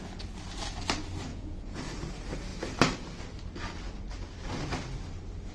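Thin plastic-foam wrapping rustling and crinkling as a soundbar is slid out of its protective sleeve. There are a few sharper crackles, the loudest about two and a half seconds in.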